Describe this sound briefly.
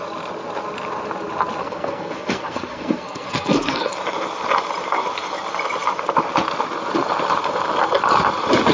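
Magicycle step-through cruiser e-bike, heavily loaded, riding uphill on a rough dirt and gravel trail. The tyres crunch over stones while the bike and its load rattle, giving many sharp clicks and knocks over a steady hum.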